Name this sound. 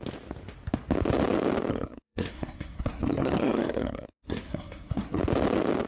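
fireworks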